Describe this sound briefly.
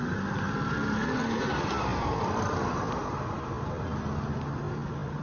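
Motorcycle engine running steadily as it rides along a road.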